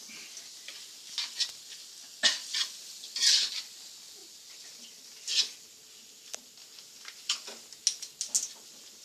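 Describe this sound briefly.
Rice being stir-fried in a frying pan: a spatula scrapes and clacks against the pan in quick, irregular strokes, over a steady sizzle of hot oil.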